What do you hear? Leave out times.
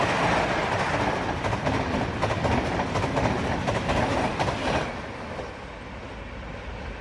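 MÁV Class 431 (V43) electric locomotive hauling an InterCity train, passing at speed: a rumble that grows steadily louder as it approaches.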